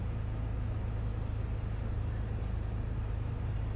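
Iveco EuroStar tipper truck's diesel engine running steadily while driving laden with grain, heard inside the cab as a deep, even drone with road noise.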